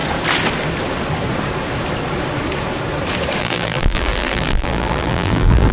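Undergrowth rustling and brushing as someone moves through low plants, with two sharp snaps or clicks about three and a half and four and a half seconds in, over a steady high hiss.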